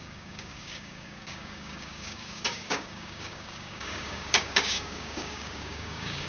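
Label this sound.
knife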